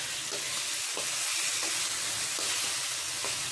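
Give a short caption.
Chicken pieces frying with a faint steady sizzle in an aluminium wok.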